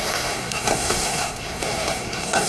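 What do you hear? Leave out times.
Wet rag wiping and rubbing the inside of a carpet cleaner's clear plastic brush housing, faint.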